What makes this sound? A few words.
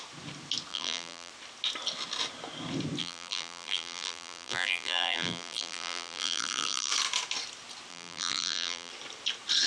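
chewing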